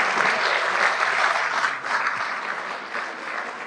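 Audience applauding, loudest in the first two seconds and slowly tapering off.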